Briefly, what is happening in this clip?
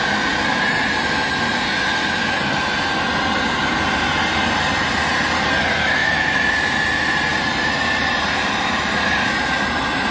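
Handheld MAP-Pro gas torch burning with a steady hiss and a thin, steady high whistle, its flame heating copper pipe fittings for sweat soldering.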